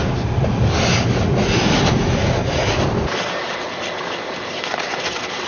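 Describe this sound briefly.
Leather liner of a WWI pickelhaube being handled and tucked into the helmet shell, rubbing and rustling with scattered small clicks and taps.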